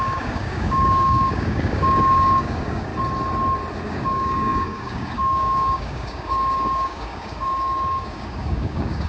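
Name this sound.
reversing alarm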